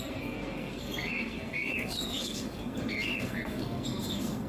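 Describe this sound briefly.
Close-miked eating by hand: wet chewing and mouth smacking, with many small clicks and a few short squeaky chirps, as rice, dal and posto are mixed and eaten with the fingers.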